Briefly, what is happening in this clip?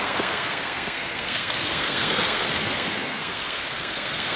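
Sea waves breaking and washing up a shingle beach.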